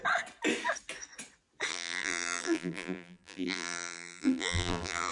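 A young man laughing hard in breathy, wheezing bursts with coughs. About three-quarters of the way through comes a heavy low thud.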